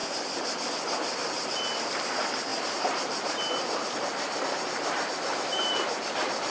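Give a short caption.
Wooden motorboat's inboard engine running as it passes along a canal, with the rush of its wash, over a steady high buzz and a few short high chirps.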